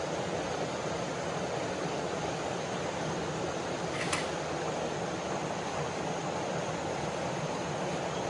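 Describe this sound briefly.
A steady rushing background noise.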